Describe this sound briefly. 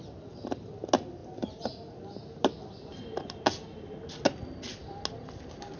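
A puppy's teeth knocking and gnawing on a weathered wooden plank: about a dozen sharp, irregular pecking taps.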